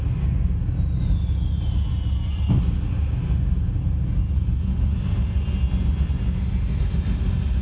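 Recorded fireworks soundtrack played over the hall's loudspeakers: a whistle falling in pitch ends in a sharp bang about two and a half seconds in, over a dense, continuous low rumble of booms.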